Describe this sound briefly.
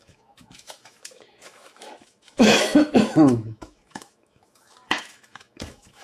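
Foil trading-card pack wrappers and cards being handled: scattered crinkles, rips and clicks at irregular intervals.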